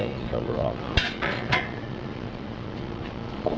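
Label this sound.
hookah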